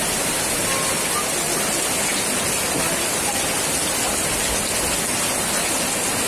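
Steady rain falling on leafy garden plants and puddled ground.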